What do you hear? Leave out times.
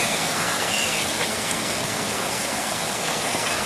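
Steady rushing, water-like background noise, with a few faint, short falling bird calls from the flamingo flock.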